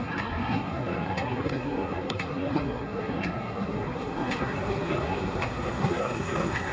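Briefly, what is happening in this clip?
Steady running rumble of a Metra commuter train, heard from inside its cab car as it rolls along the track, with indistinct voices of people talking over it.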